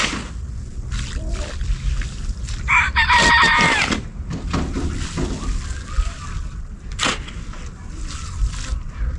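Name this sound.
rooster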